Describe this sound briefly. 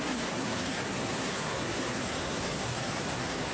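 Steady rush of a small waterfall.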